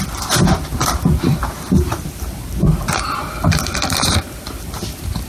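Foil Pokémon booster pack and cards being handled: scattered soft crinkles and taps, with a louder burst of crinkling and tearing about three and a half seconds in, as the next pack is opened.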